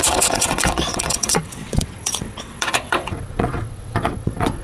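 Socket wrench on a long extension backing out a fairing bolt: a quick flurry of metal clicks and rattles for about the first second and a half, then scattered single clicks.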